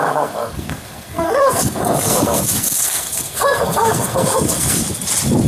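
Dogs barking in short runs of barks, with pauses between the runs.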